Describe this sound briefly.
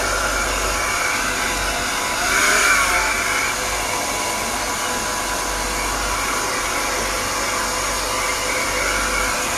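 Handheld hair dryer running steadily while a wet Persian kitten meows several times in short calls.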